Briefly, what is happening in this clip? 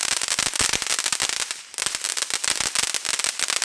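Ground fountain fireworks spraying sparks: a steady loud hiss.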